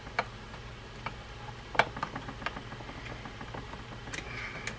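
A small screwdriver tightening a screw into the anti-reverse assembly of a Penn SpinFisher 6500SS spinning reel: scattered light metal clicks and ticks, the sharpest about two seconds in, over a low hum.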